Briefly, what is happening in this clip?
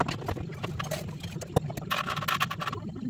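Scattered clicks, knocks and rattles of plastic dash trim and hand tools being handled during work under a van's dashboard, with a few louder knocks, over a steady low hum.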